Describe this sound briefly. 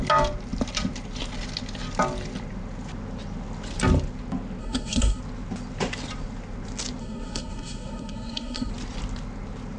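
Kitchen knife slicing a daikon radish into thick rounds on a cutting board.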